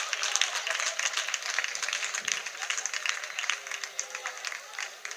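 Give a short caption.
A small crowd of spectators clapping, with voices calling out.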